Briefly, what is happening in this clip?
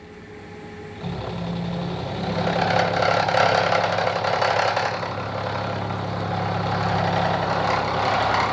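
Milling machine running.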